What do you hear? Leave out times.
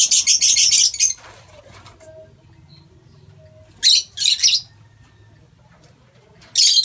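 Aviary lovebirds calling in shrill, harsh bursts, about seven in all.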